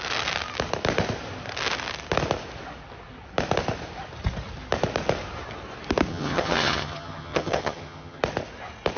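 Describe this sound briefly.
Fireworks display: aerial shells bursting with sharp bangs at irregular intervals, often several in quick succession, over a continuous crackle.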